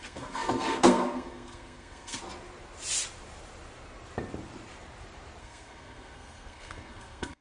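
The metal stone casing of an emery stone flour mill being twisted off its shaft, lifted away and set down: scraping and rubbing with a few knocks, the loudest a short ringing clank about half a second in. The sound cuts off abruptly shortly before the end.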